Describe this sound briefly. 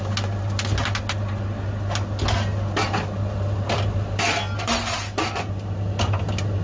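Commercial caramel popcorn machinery running.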